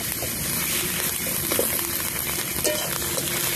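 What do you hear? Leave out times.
Onion and garlic paste sizzling in hot ghee in a metal wok, with a metal spatula scraping and tapping the pan now and then as it is stirred.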